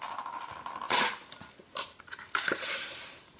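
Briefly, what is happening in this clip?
A hand in a disposable plastic glove squishing and mixing marinated sliced beef and onions in a glass bowl.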